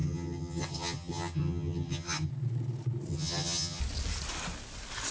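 A long knife slicing down through a sponge cake's crust onto a cutting board, a run of short scratchy cuts over a low steady hum. About two-thirds of the way in it turns into the softer rustle of gloved hands pulling the cut cake squares apart.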